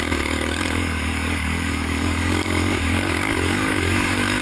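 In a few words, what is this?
ATV engine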